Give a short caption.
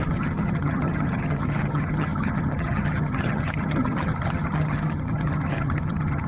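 Wind buffeting the microphone of a riding mountain biker's action camera, with the bike's tyres rumbling over a dirt road and scattered small clicks and rattles.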